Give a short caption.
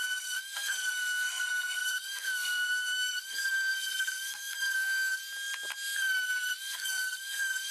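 Table-mounted router running with a steady high whine while rough barn wood is fed past the bit, the pitch sagging briefly again and again as the bit bites into the wood.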